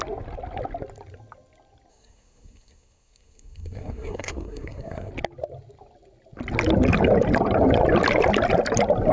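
Exhaled bubbles from scuba divers' regulators, heard underwater, in three bursts of bubbling: a short one at the start, another about three and a half seconds in, and the longest and loudest from about six and a half seconds in.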